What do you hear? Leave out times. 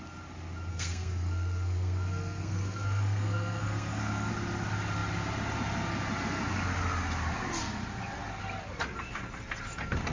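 Garbage truck running with its reversing alarm beeping over and over, its engine revving up and settling a few times, with a few sharp clanks or hisses.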